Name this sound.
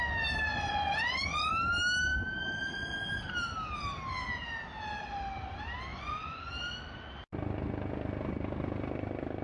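siren, helicopter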